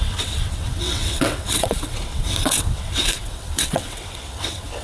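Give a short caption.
A knife carving a wooden stick, each stroke shaving off a curl of wood with a short, sharp scrape. There are about a dozen strokes at uneven intervals.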